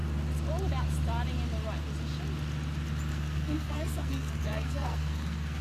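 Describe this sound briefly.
Tractor engine running steadily with a low, even hum as it tows a beach-cleaning machine over the sand. Faint short chirps sound over it now and then.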